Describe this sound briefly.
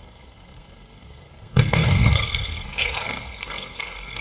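Cobra 6 firecracker exploding in a refrigerator: a sharp bang.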